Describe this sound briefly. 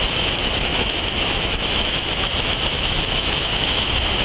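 Steady wind rush and road noise from a car driving along a dirt road, with wind blowing on the microphone and an unbroken hiss that does not let up.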